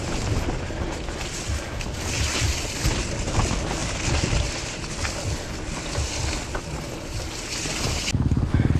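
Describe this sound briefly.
Wind buffeting the camera's microphone on a moving bicycle, with the tyres rolling and splashing through wet mud and puddles.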